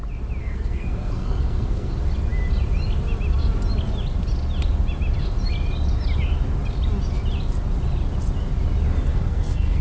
Via Evangelista Torricelli, Verona VR, Italia - Bees on the old railway
Walk along the old railway tracks transformed into a pedestrian path.
Veneto, Italia, 11 June 2021, 15:13